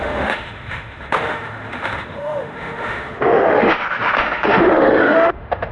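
Skateboard wheels rolling on pavement, with several sharp clacks of the board striking the ground.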